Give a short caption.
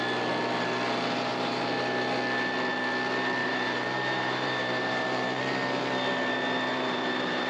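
Echo handheld leaf blower's small two-stroke engine running at high, steady speed while blowing leaves out of a rain gutter through a gutter-cleaning extension kit.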